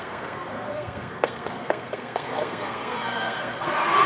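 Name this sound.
soccer ball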